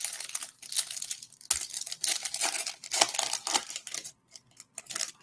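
Foil trading-card pack wrapper being torn open by hand: a dense run of crackling rips and crinkles, thinning to a few light crinkles near the end.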